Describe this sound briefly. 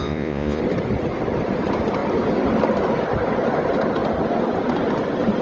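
Miniature railway train riding along the track behind a steam locomotive: a steady rumble of wheels on rails.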